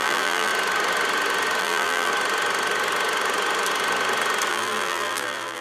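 Steady machine-like running noise with a thin, high steady tone in it, fading toward the end.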